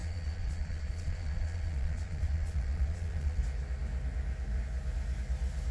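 Recorded diesel-engine sound from the sound decoders of Broadway Limited N-scale EMD SD40-2 models, played through the Rolling Thunder subwoofer system: a steady, deep locomotive engine rumble, the prime movers working hard as a heavy coal train labours up a 2% grade and nearly stalls. A faint, regular clicking runs along with it.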